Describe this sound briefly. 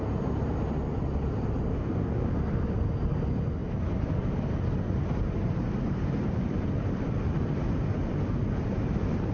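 Ducati Scrambler Sixty2's 399 cc air-cooled L-twin running steadily at expressway cruising speed, mixed with wind and road rush.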